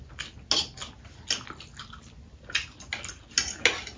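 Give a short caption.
Close eating sounds of two people eating noodles and chicken: chewing and mouth noises with many small clicks of a fork and chopsticks on plates.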